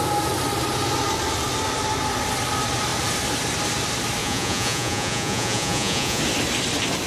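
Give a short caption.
Freight train cars rolling past close by: steel wheels clattering over the rail joints.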